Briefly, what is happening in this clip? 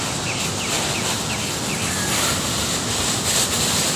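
Steady outdoor rushing noise, like wind.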